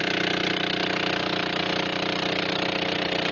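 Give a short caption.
Small motorboat's engine running steadily at constant speed, with water rushing and splashing along the hull.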